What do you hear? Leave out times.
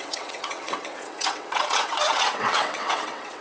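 Irregular metallic clicks, clinks and scrapes as a screwdriver works on the metal housing and wiring of a boiler's relay control.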